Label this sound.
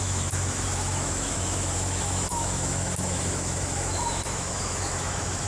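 hum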